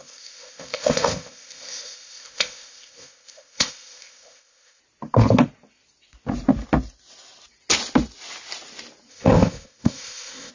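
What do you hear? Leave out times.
A series of irregular dull thuds. Soft scraping noise and scattered light knocks come first.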